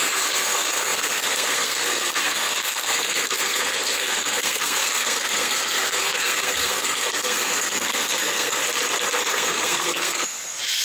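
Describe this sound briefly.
Sliced potatoes frying in hot oil in a pan.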